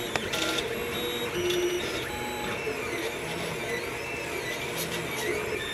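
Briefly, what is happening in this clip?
FDM 3D printer printing: its stepper motors whine in a changing pattern of short steady tones and rising and falling pitches as the print head moves.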